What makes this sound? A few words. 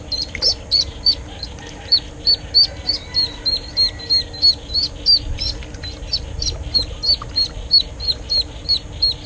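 duckling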